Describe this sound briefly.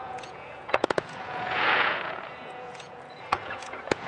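Aerial firework shells bursting in sharp bangs.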